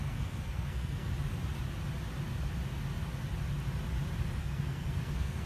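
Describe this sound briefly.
Steady low background rumble with a faint hiss over it, unchanging throughout.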